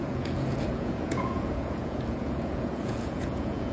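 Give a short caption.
Pen scratching on paper while a house is drawn, a few faint short strokes and ticks, over a steady low background hum.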